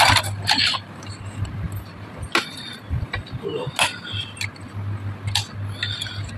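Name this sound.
sewing machine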